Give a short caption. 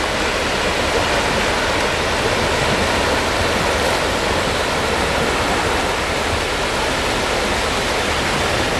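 Gentle Baltic Sea surf: small waves breaking along a shallow sandbar and washing over the shallows in a steady, even hiss.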